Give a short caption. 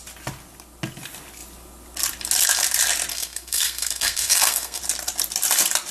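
Foil wrappers of baseball card packs crinkling and tearing as the packs are handled and ripped open, in irregular rustling bursts with small clicks and a few short pauses.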